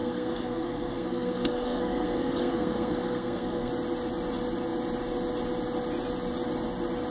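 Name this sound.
electrical hum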